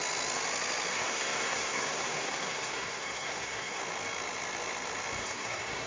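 Cordless Skilsaw worm-drive circular saw with a Prazi beam-cutter chainsaw attachment spinning up with a rising whine, then its chain running steadily as it cuts through a thick wooden beam. A shop vacuum runs alongside for dust extraction.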